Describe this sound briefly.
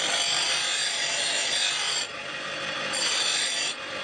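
Bench-grinder wheel grinding a forged steel knife blade.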